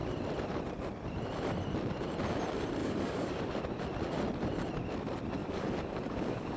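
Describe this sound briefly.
Loud, steady rush of wind and road noise from a motorbike riding along at speed.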